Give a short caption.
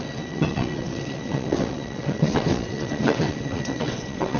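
Indian Railways LHB passenger coaches rolling past as the train departs, their wheels clattering and knocking irregularly over rail joints and points. A thin, steady wheel squeal runs under the rumble.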